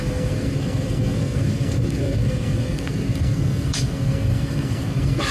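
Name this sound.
rumble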